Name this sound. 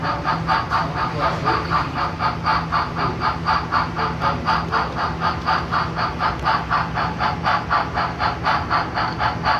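model train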